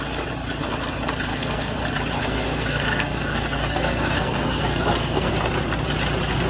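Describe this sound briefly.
Troy-Bilt Storm 2420 two-stage snowblower's single-cylinder engine running steadily under load while its auger and impeller churn through light snow and throw it out of the chute, growing gradually louder as the machine comes closer.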